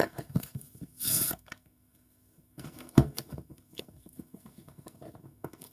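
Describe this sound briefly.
Hands squeezing and stretching soft slime as lotion is worked into it, making irregular sticky crackling and tearing sounds.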